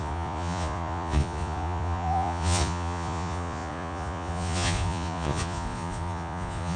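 Clothing being shifted around by hand in a plastic storage tote: a few sharp clicks and knocks, the loudest about a second in, over a steady low hum.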